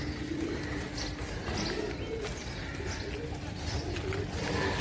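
Domestic pigeons cooing in repeated low warbling calls, with short high bird chirps over them.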